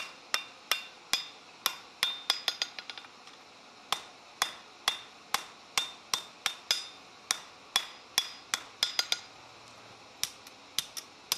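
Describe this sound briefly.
Blacksmith's hand hammer striking a red-hot steel bar on an anvil.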